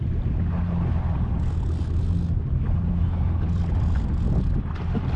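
Jet ski engine idling steadily, with wind buffeting the microphone and water splashing against the hull.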